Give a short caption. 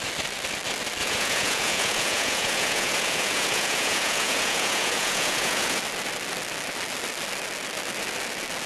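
Leslie Wonder Cones, small ground fountains with a red strobe effect, burning.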